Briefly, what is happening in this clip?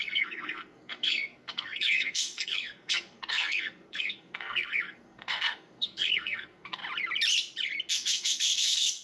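Pet budgerigars chattering without a break: a fast, jumbled run of short chirps, warbles and squawks.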